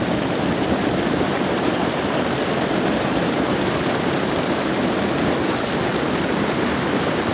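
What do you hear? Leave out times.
Dense school of common carp spawning in shallow water, thrashing at the surface: a continuous mass of splashing and churning water.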